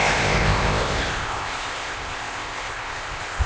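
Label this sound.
vehicle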